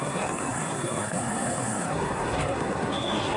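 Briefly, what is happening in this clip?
Outdoor insect and bird ambience.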